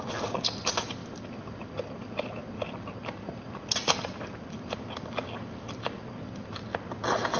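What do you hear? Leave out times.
Close-miked chewing of a mouthful of lo mein noodles and vegetables: irregular wet mouth clicks and smacks, with a few louder clusters as more noodles are taken in.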